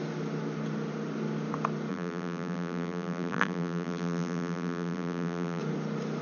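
A steady low machine hum, with two small sharp clicks, about two seconds in and again near the middle, as the vacuum slide and diaphragm are worked out of a 1985 Honda Shadow's CV carburetor.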